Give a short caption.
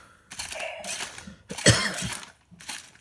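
Remote-control toy fighting robot whirring as its motor swings its arms through a punch.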